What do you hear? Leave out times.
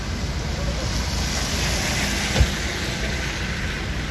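A car on a wet, slushy street: steady road and tyre noise over a low engine rumble, the hiss swelling and fading several times.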